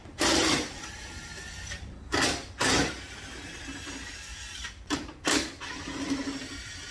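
A cordless drill runs in five short bursts, backing out the screws that hold a grille. The first burst, about half a second in, is the loudest.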